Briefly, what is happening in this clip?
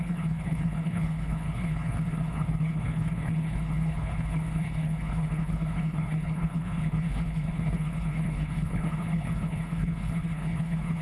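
Light aircraft's piston engine and propeller droning steadily, heard from inside the cockpit, with no change in pitch or power.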